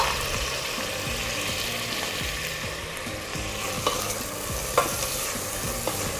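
Jasmine rice grains toasting in hot chicken fat and oil in a stainless steel pot: a light, steady sizzle as a wooden spoon stirs them, a little louder at the start, with a few sharp knocks of the spoon against the pot.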